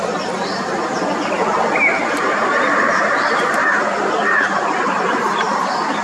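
Wild birds calling with short chirps and whistles, a few louder ones about one and a half, three and a half and four seconds in, over a steady background hiss.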